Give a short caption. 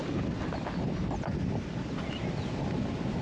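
Wind buffeting the microphone while an electric golf cart rolls over grass: a low, uneven rumble with a few faint knocks.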